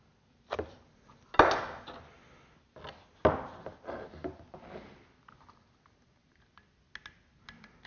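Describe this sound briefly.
Handling sounds while hot-gluing a strip brush into a 3D-printed dust shoe: a few sharp knocks.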